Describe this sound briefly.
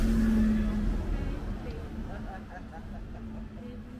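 Road traffic on a city street.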